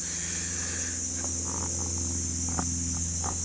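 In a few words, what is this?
insects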